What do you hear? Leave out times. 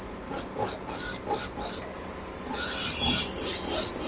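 Sewing at an industrial lockstitch machine: two loud rasping runs of stitching.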